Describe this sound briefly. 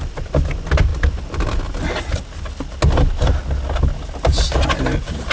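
Plastic steering-column surrounds being worked off by hand: scattered clicks, knocks and creaks as the trim's clips snap apart.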